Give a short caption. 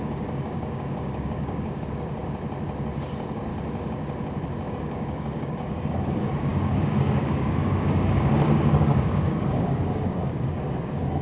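Interior of a 2011 NABI 40-SFW transit bus heard from the back seat.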